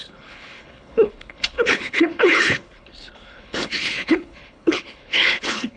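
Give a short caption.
A woman's ragged, uneven panting breaths, many ending in a short whimpering cry: breathing in distress.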